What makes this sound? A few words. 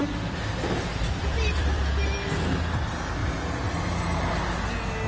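vehicle horn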